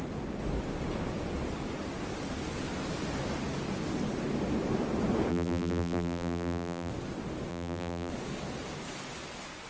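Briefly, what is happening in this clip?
Ocean waves washing.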